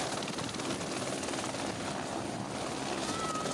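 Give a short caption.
Eurocopter AS350 Écureuil single-turbine helicopter hovering and touching down: steady rotor noise with a high, steady turbine whine.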